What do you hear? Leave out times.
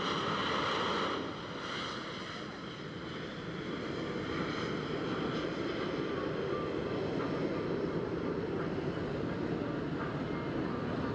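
Blue Angels F/A-18 Hornet jet engines running as the jets taxi, a high turbine whine over a dense rumble.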